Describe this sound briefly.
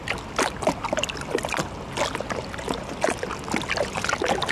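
Canal water lapping and trickling close by, a string of small irregular splashes and drips over a faint steady background.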